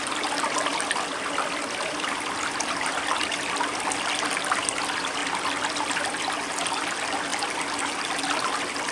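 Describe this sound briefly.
Shallow stream of clear water running over pebbles and rocks, a steady babbling trickle.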